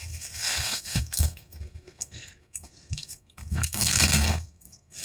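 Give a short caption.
A parcel's packaging being cut open with a kitchen knife and torn by hand: irregular scraping and ripping.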